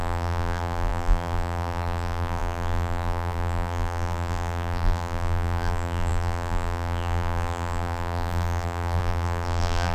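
Wild birds chirping and calling in the streamside woods: many short, high chirps scattered throughout, over a low steady rumble. There is a brief rustle near the end.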